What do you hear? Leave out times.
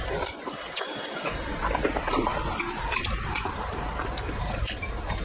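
Close-miked mouth sounds of eating by hand: wet chewing and smacking, with sharp clicks scattered throughout.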